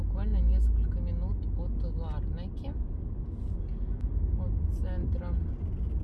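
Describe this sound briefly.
Low, steady road and engine rumble heard from inside a moving car, with faint voices at times.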